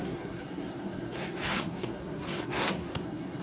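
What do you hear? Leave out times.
Plastic bags rustling and crusty bread rolls crackling and knocking as they are handled and set down on a metal tray, in irregular bursts over a steady low hum.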